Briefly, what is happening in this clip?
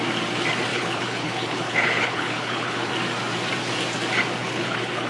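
Steady rush of moving water and pump hum from a reef aquarium's circulation pumps.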